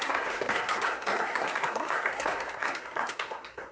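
Small audience applauding, a dense patter of hand claps that dies away near the end.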